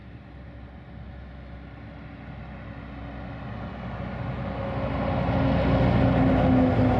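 A car on the road drawing nearer, its engine and tyre noise growing steadily louder, loudest about six seconds in, then dropping away quickly near the end.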